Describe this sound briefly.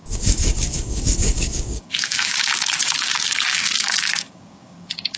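A sharp click.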